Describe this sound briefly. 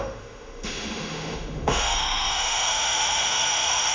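Sharp SV-2412 CNC vertical machining center running during a tool change.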